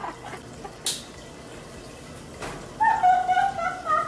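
Wet laundry being handled and tossed into a clothes dryer: soft rustling with a brief swish about a second in. Near the end, a woman's wordless voice holds a note for about a second.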